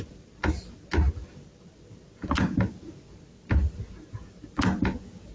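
Computer mouse clicking: about nine short, sharp clicks at irregular intervals, some in quick pairs.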